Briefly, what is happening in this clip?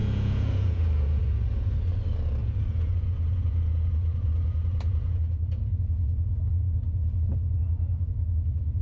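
Side-by-side UTV engine running under way, a steady low drone with shifting pitch under a hiss of driving noise.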